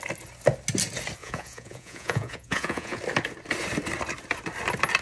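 A paper shipping package being handled and torn open: rustling, crinkling and sharp ripping sounds with small clicks.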